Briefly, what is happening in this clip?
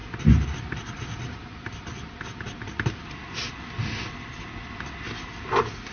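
Pencil writing on notebook paper: a steady run of short scratching strokes.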